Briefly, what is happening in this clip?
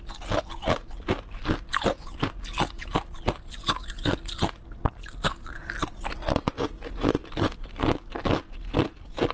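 A person chewing and biting through hard, clear ice cubes close to a clip-on microphone.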